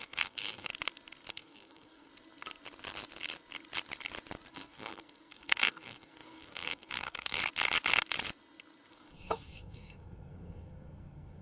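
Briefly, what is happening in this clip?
A wooden toothpick scraping crusty corrosion off an old coin on a wooden tabletop, in quick scratchy strokes.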